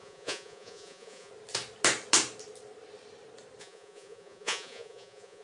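A few light clicks and rustles of packaging being handled as a new spatula is unwrapped, the sharpest three close together about two seconds in, over a faint steady hum.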